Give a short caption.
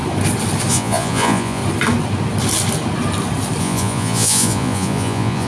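Kitchen utensils knocking lightly against a frying pan: a few sharp clicks.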